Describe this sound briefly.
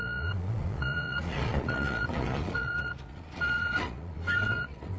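Komatsu D475A bulldozer's V12 diesel engine running and revving as the machine tracks up onto a lowboy trailer.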